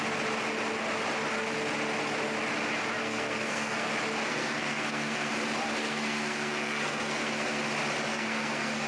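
Steady machinery drone inside a large locomotive repair shop: an even rushing noise with a low, steady hum underneath.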